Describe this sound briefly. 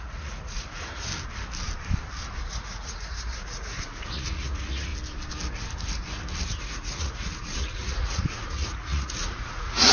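Paint roller rubbing white paint onto the side of an electrical box in quick repeated strokes.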